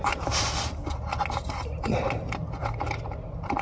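Screwdriver tip faintly scraping and clicking in a blocked sunroof drain outlet as it prods out packed gunk and debris, with a sharper click near the end.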